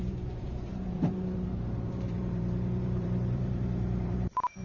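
Fishing trawler's engine running steadily with a low hum, heard inside the wheelhouse. A short beep comes about four and a half seconds in.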